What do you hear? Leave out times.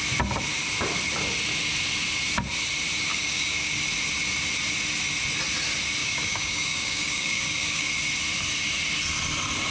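Large vertical band saw ripping a log lengthwise: a steady hissing cut of the blade through the wood over the machine's steady hum and high whine, with a few sharp knocks.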